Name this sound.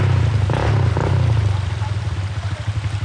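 dirt bike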